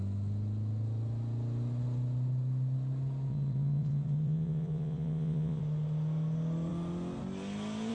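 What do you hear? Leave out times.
Built 2.1-litre turbocharged Mitsubishi Lancer Evolution four-cylinder running at 27 psi of boost, heard from inside the cabin as it accelerates hard. The revs climb and drop back at each gear change.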